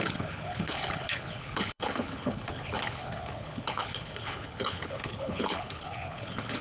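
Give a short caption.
Metal spoons stirring sauce-coated peanuts on a metal tray: irregular clinks and scrapes of metal on metal, with the nuts rattling.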